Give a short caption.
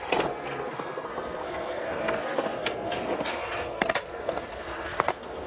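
Skateboard wheels rolling over street pavement, broken by sharp cracks of the board popping and slapping down on landings, in several short runs.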